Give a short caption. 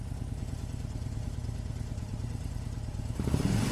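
Indian Chief Vintage motorcycle's V-twin engine idling with an even, loping beat, its pitch rising and falling a few times in short sweeps.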